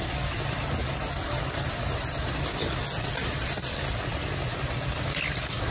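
Dough cakes deep-frying in a wok of hot oil: a quiet steady sizzle over a low rumble, with two sharp taps of the wooden slotted spatula against the wok, about three and five seconds in.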